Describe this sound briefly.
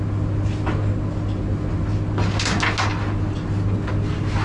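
Carrom striker flicked across a wooden carrom board, with sharp wooden clicks as the striker and carrom men strike each other and the frame.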